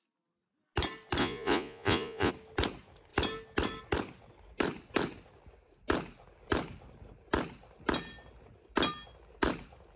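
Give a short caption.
A rapid string of about twenty pistol shots from two handguns, a .38 Super and a .45, fired together at targets.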